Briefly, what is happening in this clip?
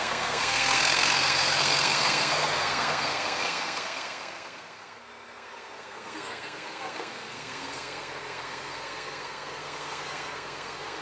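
Mack LE front-loader garbage truck running at a stop.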